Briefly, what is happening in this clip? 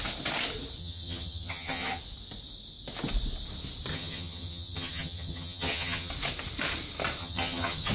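Clear plastic zip-top bag crinkling and paper cutouts rustling as they are handled on a wooden dresser top, in many short, irregular rustles and taps, with two brief quieter pauses.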